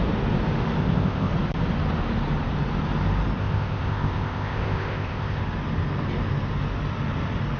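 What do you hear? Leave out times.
Diesel semi truck running and pulling away across a trailer yard, its rumble gradually growing fainter.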